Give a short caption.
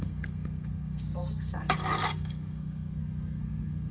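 Hands and a small garden trowel patting and scraping soil around a freshly planted seedling.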